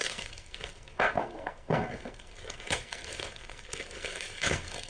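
Red-and-white printed wrapping being crinkled and torn off a small parcel by hand, in several sharp crackles and rips about a second apart.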